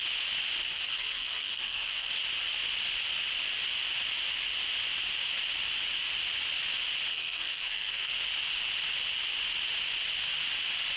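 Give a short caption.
Compressed air hissing steadily out of a paint spray gun held open on the trigger, air only with no paint loaded, while the inlet pressure is set to about 2 bar.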